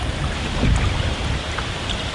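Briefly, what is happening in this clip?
Wind buffeting the camera microphone in gusts, a deep rumble that swells and fades, with scattered small ticks and splashes of water from the canoe on the river.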